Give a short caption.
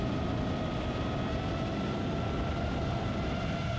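FPV quadcopter's brushless motors and propellers whining steadily in flight, the pitch drifting slowly up and down with throttle, over a rushing noise underneath.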